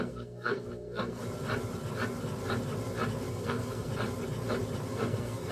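Consul 7.5 kg top-load washing machine running on spin with only the agitator turning and the basket stopped: a steady motor hum with a loud, repeated scraping noise about twice a second. The repairer takes it that the actuator is not pulling far enough to engage the basket.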